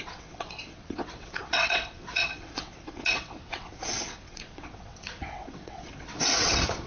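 Pizza being chewed with open-mouthed smacking and wet mouth clicks, a cluster of them from about one and a half seconds in. Near the end comes a loud, short nasal sniff from a runny nose.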